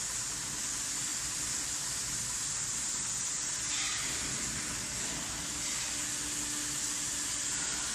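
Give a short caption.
Gas-fired tilting crucible aluminum melting furnace running as it slowly tilts on its hydraulic cylinders: a loud, steady industrial noise with a constant hum.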